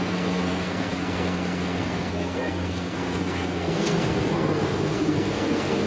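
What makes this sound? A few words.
motorboat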